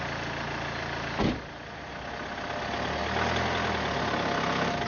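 Car engine idling, with a car door slammed shut about one and a half seconds in. After that a low engine hum swells and fades, with a faint steady whine, and there is a lighter knock near the end.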